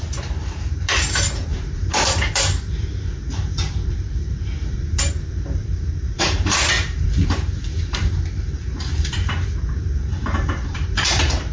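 Metal bicycle frames clanking and rattling as they are handled, carried and set down in a pile: scattered knocks and clinks, with a few louder clanks about two, six and a half and ten and a half seconds in.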